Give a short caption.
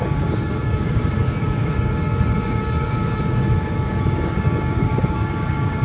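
Helicopter turbine engine and rotor running, heard inside the cabin: a steady heavy thrum under a high turbine whine of several tones.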